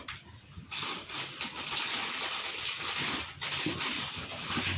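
A cardboard box being opened by hand: its flaps and the plastic wrapping inside rustle and crinkle irregularly, starting about a second in.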